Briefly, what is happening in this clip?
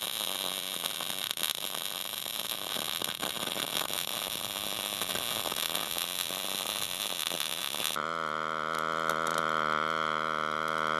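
Fronius TransSteel 4000 Pulse MIG welding arc. In pulse mode it gives a steady buzzing tone.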